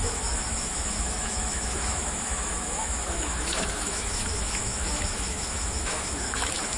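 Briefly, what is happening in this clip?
Night insects, crickets among them, chirping steadily in a high, fast pulsing chorus over a low rumble.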